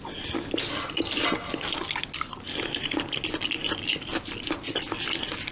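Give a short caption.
Close-miked eating sounds: jjamppong noodles slurped and chewed.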